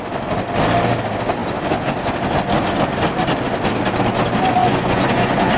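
Land Rover Series 4x4's engine running as it drives slowly toward the listener, growing steadily louder as it nears.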